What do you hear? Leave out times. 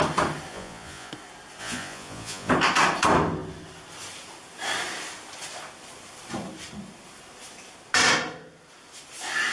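Door and handling knocks in a small bathroom.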